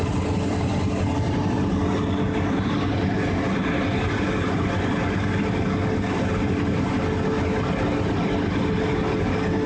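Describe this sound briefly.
Cessna 172's single piston engine and propeller running steadily, heard from inside the cockpit.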